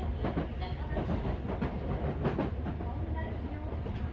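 A Yokohama Municipal Subway Blue Line 3000A-series train running at speed, heard from inside its rear driving cab: a steady rumble of wheels on rail, with irregular clacks as the wheels pass over rail joints and switches.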